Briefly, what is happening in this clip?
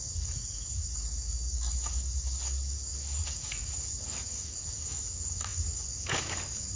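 A steady high chirring of insects.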